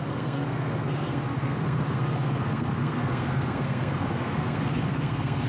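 Steady low drone of a motor vehicle engine running, with a few faint, short, high bird chirps over it.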